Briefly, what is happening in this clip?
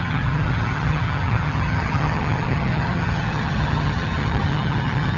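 Steady highway traffic.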